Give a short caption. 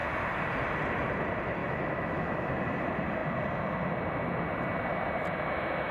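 Embraer 190 jet with its twin GE CF34 turbofans at takeoff power, climbing away just after liftoff: a steady rushing noise with a faint high whine.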